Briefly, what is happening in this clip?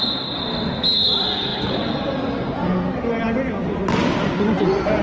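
Players and onlookers chattering in a large echoing sports hall.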